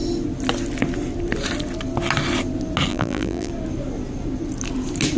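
Steel spoon scraping through dry aloo gobi and clinking against the serving bowl as the curry is stirred and scooped, a handful of sharp clinks with the loudest near the end.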